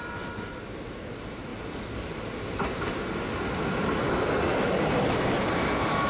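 A JR Hokkaido KiHa 261 series diesel express railcar pulls in past the platform. A horn blast trails off about half a second in, then the running noise of the train's engines and wheels grows louder as the cars come alongside and pass close by.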